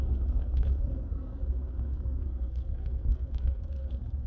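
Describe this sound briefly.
Wind buffeting an action camera's microphone on a moving bicycle: a loud low rumble, with scattered small clicks and rattles.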